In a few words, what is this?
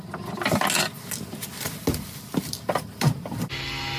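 electrical hum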